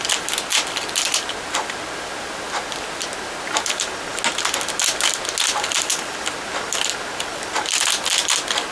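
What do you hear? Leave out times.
Plastic clicking of a pyraminx puzzle being turned in quick bursts with short pauses.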